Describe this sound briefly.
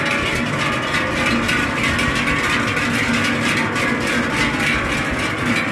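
A herd of cows' bells clanging together in a dense, continuous jangle as the cattle walk down the road.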